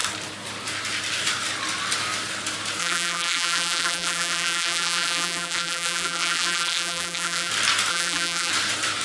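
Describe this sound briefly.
Tyco HO slot cars racing around a plastic track, their small electric motors and pickups on the rails making a buzzing, hissing whir.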